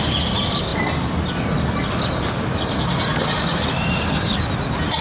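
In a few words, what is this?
animal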